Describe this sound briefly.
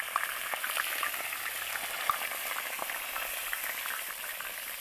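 Nutria meat sizzling and crackling in hot fat on a saj, a domed steel griddle.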